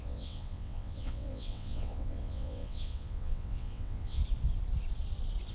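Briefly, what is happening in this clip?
Feral pigeons fighting: wings flapping in short scuffles and repeated low cooing, with small birds chirping busily throughout in the background.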